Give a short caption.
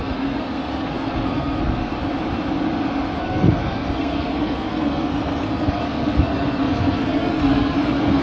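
An electric locomotive hauling double-deck regional coaches comes along the platform and passes close by, with a steady low hum and rolling rail noise. The sound grows steadily louder as the train nears.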